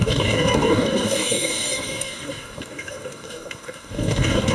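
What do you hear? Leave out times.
A scuba diver breathing through a regulator underwater: about five slow breaths, each a high hiss of inhaling followed or overlapped by the bubbling of the exhaled air.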